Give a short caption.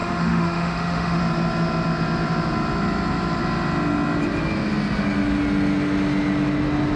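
Ligier race car engine running hard at high revs on a flying lap, recorded onboard; the engine note holds steady.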